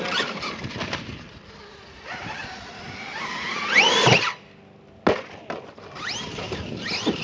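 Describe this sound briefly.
RC monster truck motor whining as the throttle is punched and released, rising and falling in pitch several times, with tyres scrabbling on dirt and a couple of sharp knocks.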